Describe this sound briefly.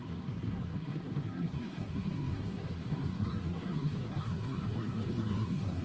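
Combine harvester running steadily while cutting wheat.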